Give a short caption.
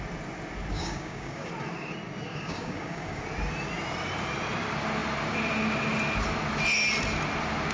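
CNC lathe running a turning cycle: a dense, steady machining noise.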